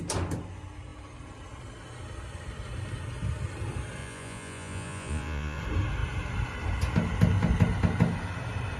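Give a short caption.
Portable automatic arc welding carriage running along a horizontal seam on stainless steel water tank panels: a steady hiss and hum of the welding arc and the carriage drive.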